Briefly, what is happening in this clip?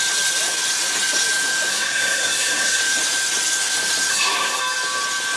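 Steam locomotive hissing loudly as it vents steam.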